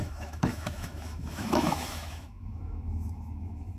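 Cardboard oil filter box being handled as the filter is pulled out: a couple of sharp cardboard clicks, then a scraping rustle about two seconds in.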